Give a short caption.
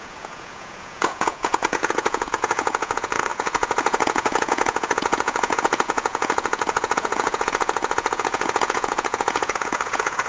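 Dye DM6 electropneumatic paintball marker firing: a few single shots.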